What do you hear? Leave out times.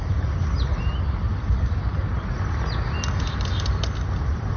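Birds chirping in short, scattered calls.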